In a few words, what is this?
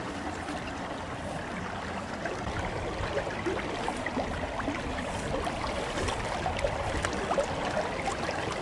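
stream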